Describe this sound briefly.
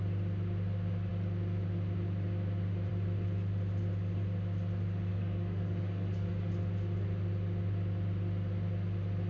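Hinari microwave oven switched on and running with a steady electrical hum.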